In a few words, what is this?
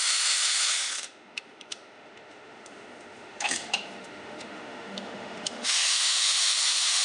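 ratchet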